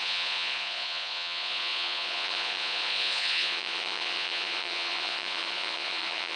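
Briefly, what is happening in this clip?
Braun hand-held stick blender running in a tall beaker, blending mango lassi mixture with a steady motor whine.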